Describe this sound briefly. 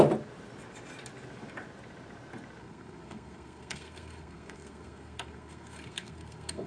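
Light clicks and taps of soldering work at metal terminal lugs.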